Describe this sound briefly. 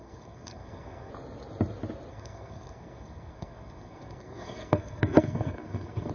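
Small clicks and knocks from a plastic action figure being handled, its limbs bent and its feet set on a wooden table. There are a few separate clicks.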